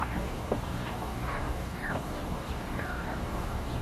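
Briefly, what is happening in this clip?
Chickens clucking quietly in short, scattered calls as they feed on scraps.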